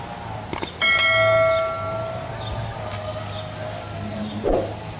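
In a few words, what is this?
bell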